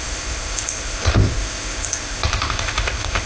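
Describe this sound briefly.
Computer keyboard keystrokes and mouse clicks at irregular intervals.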